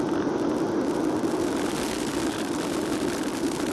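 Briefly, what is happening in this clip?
The electric motor and propeller of an FPV RC plane run at a steady high pitch.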